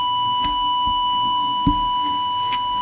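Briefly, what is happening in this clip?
Steady single-pitched whistle of an audio test tone from an audio oscillator. It modulates a CB radio's transmitter while the deviation preset is being set, the deviation having been found very low. A few faint clicks come from the adjustment.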